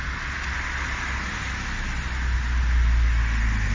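Street traffic: a road vehicle driving past, its low rumble swelling to a peak about three seconds in.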